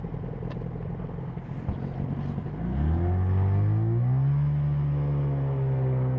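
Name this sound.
outboard motor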